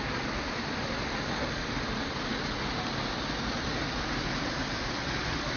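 Rushing water of a rocky stream and waterfall: a loud, steady, even rush with no breaks.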